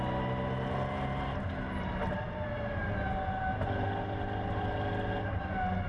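BMW E92 M3's 4.0-litre V8 running hard on track, heard from inside the cabin, with a brief dip in level about two and a half seconds in and the engine note then easing slightly lower in pitch.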